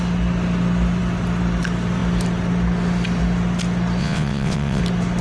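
Chewing on a simmered chicken foot, a handful of sharp little clicks as its small bones are worked in the mouth, over a steady low mechanical hum.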